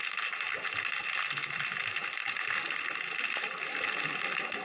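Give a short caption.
Underwater ambience recorded through a camera housing: a dense, steady crackle of many small clicks.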